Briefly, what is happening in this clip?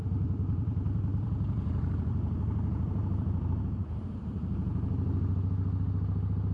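Harley-Davidson Softail Deluxe's air-cooled V-twin engine and exhaust running steadily while riding at low speed, heard from the handlebars.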